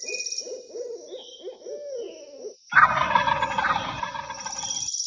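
An owl hooting in a series of wavering calls, then a louder, rougher animal call about two and a half seconds in that lasts roughly two seconds. A high, pulsing insect trill runs underneath throughout.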